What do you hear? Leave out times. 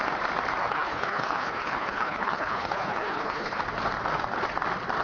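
An audience applauding.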